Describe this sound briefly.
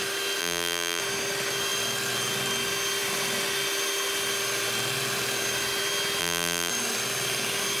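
Electric hand mixer running steadily with a motor whine, its beaters churning a liquid batter of sugar, canola oil and eggs being creamed toward a butter-like consistency.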